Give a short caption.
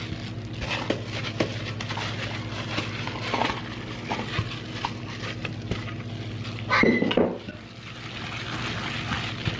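Gloved hands scraping and squishing ground pork-and-shrimp filling out of a plastic food processor bowl into a glass bowl.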